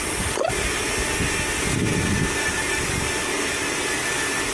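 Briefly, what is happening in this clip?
Small DJI Mini 2 quadcopter drone hovering, its propellers giving a steady hum.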